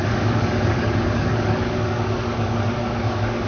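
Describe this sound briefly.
Small gas camping stove's burner hissing steadily as it is left to burn out, its flame dying down.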